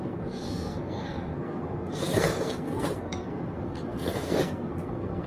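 Breathy mouth and nose noises of a person eating spicy rice cakes: three short hissing breaths, the longest lasting about a second, between one and a half and two and a half seconds in.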